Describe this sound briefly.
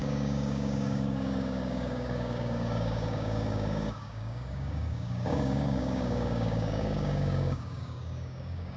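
Traffic passing close through a roundabout: a car.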